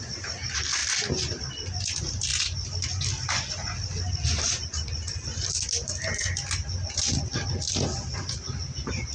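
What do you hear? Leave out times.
A kitchen knife slicing green chillies over a clay mortar, making light, irregular clicks and taps as the blade cuts and the pieces drop into the bowl. A faint steady high hiss runs underneath.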